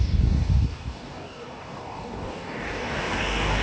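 Wind buffeting the microphone for about the first second, then a car approaching and passing close by, its road noise swelling toward the end.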